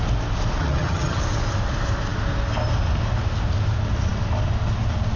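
A loud, steady low rumble with a rushing noise over it, like a train running along its track, with a few faint ticks.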